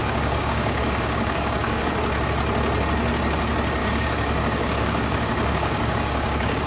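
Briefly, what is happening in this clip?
Paccar PX-6 6.7-litre inline-six diesel engine idling steadily.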